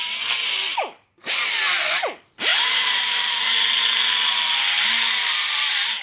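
Pneumatic cut-off tool with a small abrasive wheel whining at high speed as it cuts the heads off rust-seized bolts. It stops and spins back up twice in the first few seconds, then runs steadily.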